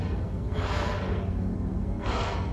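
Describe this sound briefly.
Close, audible breathing.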